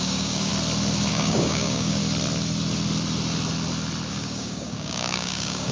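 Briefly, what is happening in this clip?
Bush King air-cooled VW-based aircraft engine conversion with belt reduction drive, running steadily and driving the propeller of a light aircraft rolling along a runway.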